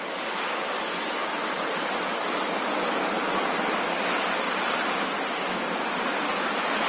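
Ocean surf washing onto a beach: a continuous rush of waves with no distinct breaks, swelling slowly in loudness and easing off.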